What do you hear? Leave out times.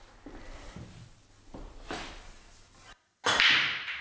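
A few footsteps and knocks.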